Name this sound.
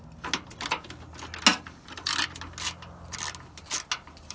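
ratchet wrench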